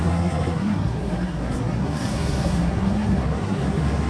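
Inside a Scania N94UD Omnidekka double-decker bus: the diesel engine drones steadily and low, with a short high hiss about two seconds in.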